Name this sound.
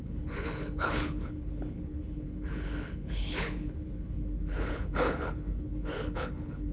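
breathing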